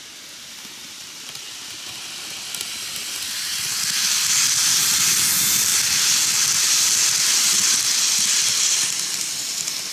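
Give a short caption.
N-gauge model train (KATO 185 series, seven cars) running on model track.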